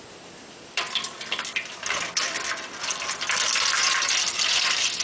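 Water poured from a drinking glass into a shallow tin pan, splashing on the metal. It starts about half a second in, grows heavier and louder toward the end, then stops.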